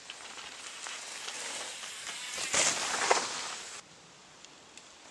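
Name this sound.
bike tyres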